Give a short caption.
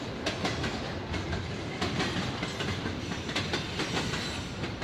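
Double-stack intermodal container train rolling past: the steady rumble of the well cars, with the repeated clickety-clack of their wheels over the rail joints.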